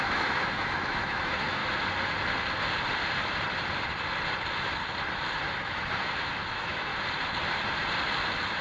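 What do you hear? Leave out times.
Honda PCX scooter under way.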